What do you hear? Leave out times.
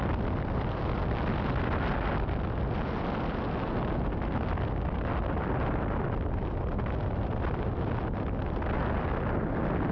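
Loud, steady rush of wind buffeting the microphone of a camera mounted on a hang glider in flight, with a deep, unbroken rumble.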